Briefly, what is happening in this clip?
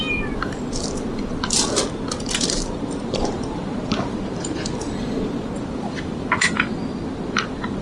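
Scattered sharp clinks and taps of tea glasses and crockery at the outdoor tables.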